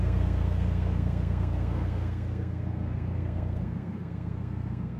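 Narrowboat's diesel engine running at low revs, a steady hum that drops away and grows quieter over the few seconds as the boat slows into a lock.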